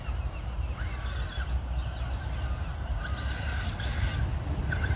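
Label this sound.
wind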